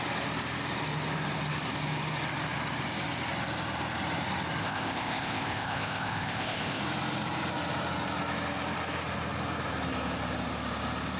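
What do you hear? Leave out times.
Sonalika DI-50 RX tractor's diesel engine running steadily while it pulls a rotary tiller through wet paddy mud.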